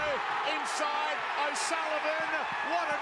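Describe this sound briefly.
Sports broadcast commentary: a male commentator calling the rugby league play in steady, quick phrases, with a haze of stadium crowd noise behind.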